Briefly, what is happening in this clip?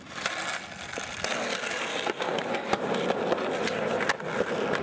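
Skateboard wheels rolling over rough asphalt.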